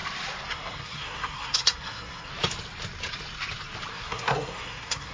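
A fishing boat's motor running steadily, with a few sharp knocks and clicks on board about two, three and four and a half seconds in.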